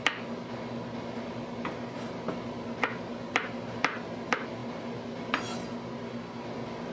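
Kitchen knife slicing mushrooms on a wooden cutting board: the blade taps through onto the board about nine times at uneven intervals. A faint steady hum runs underneath.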